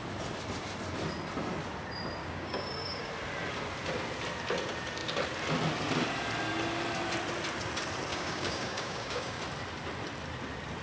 Soundscapes > Urban
A garbage truck collecting garbage in my neighborhood. Various bangs and compressors and idling engine.